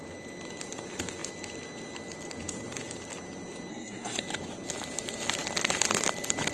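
Plastic packaging crinkling and crackling as a phone case's plastic pouch is handled and pulled at, with scattered crackles at first, then a denser, louder run of crinkling in the second half.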